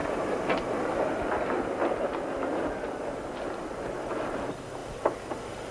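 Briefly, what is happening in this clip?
Railway station ambience with a train waiting at the platform: a steady noise from the train, with scattered footsteps and small knocks as people board.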